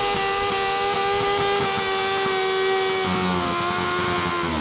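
Sport motorcycle engine held at high revs during a burnout, its rear tyre spinning in place on the pavement; near the end the revs drop off as the throttle is let go.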